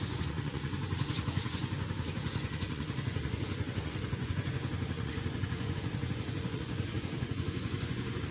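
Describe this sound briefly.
An engine running steadily, with a fast, even pulse.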